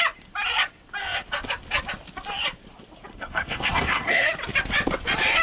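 Chickens clucking and squawking, many short calls in quick succession, with a brief lull about two and a half seconds in before the calls pick up again.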